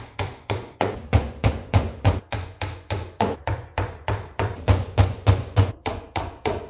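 Hammer driving small nails through a fibreboard back panel into a dresser frame, in quick, even blows of about three a second, each with a low thud.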